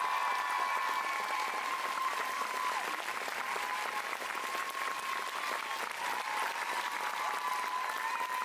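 Theatre audience applauding steadily, with one long high cheer held above the clapping.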